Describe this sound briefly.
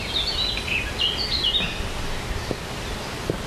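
Songbirds singing in woodland in short, repeated phrases, over a steady low outdoor rumble. A person's footsteps thud regularly throughout.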